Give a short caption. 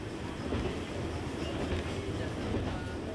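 Passenger train running along the tracks, heard from inside a carriage.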